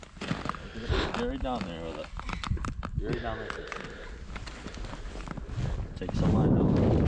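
Soft, indistinct talk on open ice, then a loud noisy rustle about six seconds in that lasts about a second.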